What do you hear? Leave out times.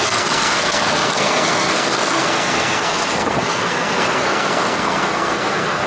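Engine and road traffic heard from inside a moving auto-rickshaw tuk-tuk, a steady noisy rumble of motor and passing vehicles.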